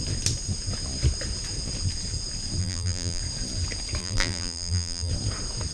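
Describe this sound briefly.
White-lipped peccaries feeding at close range, with low grunts and chewing sounds, over a steady chorus of night insects trilling in several high-pitched bands.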